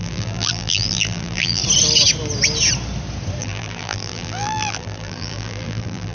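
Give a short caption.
Young long-tailed macaques screeching in a scuffle.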